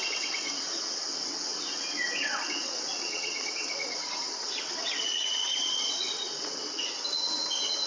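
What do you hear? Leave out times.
Rural evening nature ambience: a steady high chorus of crickets and other insects.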